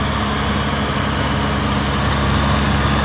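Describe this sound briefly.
Kubota M6040SU tractor's diesel engine running steadily under load while it pulls a rotary tiller through a flooded paddy field, with the tiller churning mud and water.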